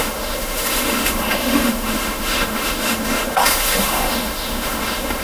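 Honeybees buzzing steadily in a low hum around a hive cavity in a ceiling, with one short sharp knock from work inside the cavity about three and a half seconds in.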